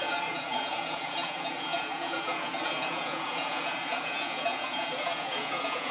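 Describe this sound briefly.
Many cowbells clanking and ringing together in a dense, continuous jangle as a large herd of cows walks past.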